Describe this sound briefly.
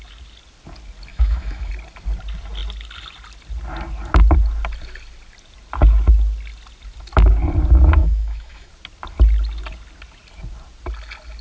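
Kayak being paddled.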